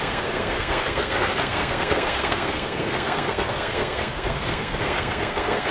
Cascade Cerveyrieu, Rue de la Cascade, Valromey-sur-Séran, France - fracas de l'eau.
Le fracas de l'eau de la cascade de Cerveyrieu sur les rochers en contrebas .
France métropolitaine, France